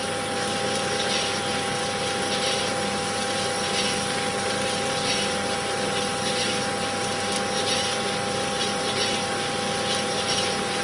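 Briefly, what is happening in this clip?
Steady mechanical whirr with hiss, holding two steady tones. It runs unchanged throughout.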